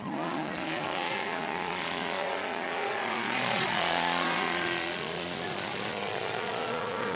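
Engines of several winged dirt-track sedan race cars running at racing speed, their pitch rising and falling as they accelerate and back off through the corners. The loudest moment is a car passing close about three and a half seconds in.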